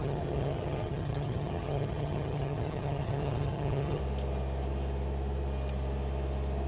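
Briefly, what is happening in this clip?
Gehl 4625SX skid steer's diesel engine running steadily: a constant low drone with scattered faint ticks.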